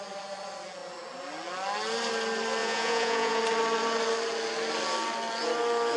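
Electric motors and propellers of an RC VTOL quadplane in flight, a steady pitched whine. About one and a half seconds in it rises in pitch and gets louder, then holds at the higher note as the plane flies closer overhead.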